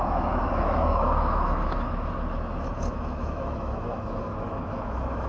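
Steady rushing wind and road noise while a touring bicycle is ridden along the road, with a low rumble on the microphone.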